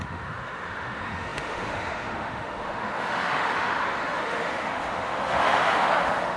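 Road traffic going by: rushing tyre noise that swells twice, about three and a half seconds in and again about five and a half seconds in, then a short sharp hiss near the end.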